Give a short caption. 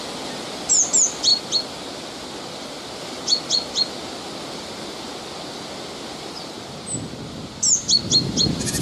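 Steady wind hiss through autumn trees.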